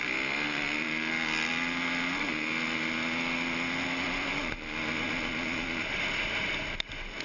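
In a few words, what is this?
motorcycle engine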